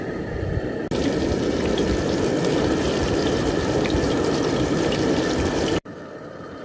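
Water running steadily, like a tap filling a sink or pot, louder from about a second in and cutting abruptly to a quieter water sound near the end.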